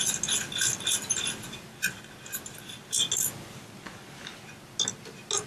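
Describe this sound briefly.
Irregular light clicks and small metallic clinks of hand tools and nuts being worked off the meter-movement posts of an old Simpson 260 analog multimeter.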